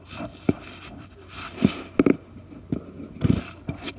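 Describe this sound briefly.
A cat scratching and scraping at the ragged edge of a hole in a cardboard box.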